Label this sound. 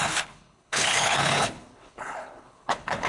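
cordless ratchet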